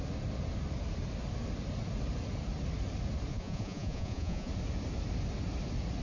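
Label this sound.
waterfall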